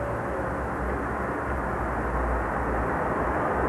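Steady background rumble and hiss, with no distinct event.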